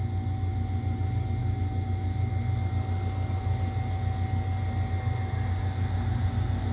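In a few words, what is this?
ambience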